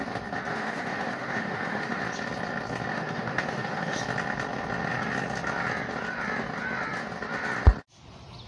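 Outdoor garden ambience after rain: a steady background din with birds calling. A sharp click about seven and a half seconds in, then the sound drops suddenly to a much quieter background with faint bird chirps.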